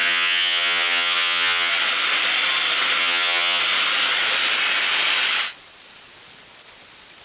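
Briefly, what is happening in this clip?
Power tool sanding steel: a Makita angle grinder fitted with a belt-sander attachment. It runs in two long, steady stretches.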